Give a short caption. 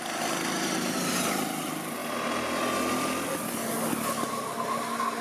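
Small petrol engines of two rental go-karts running on the track, their pitch rising and falling as the drivers accelerate and lift.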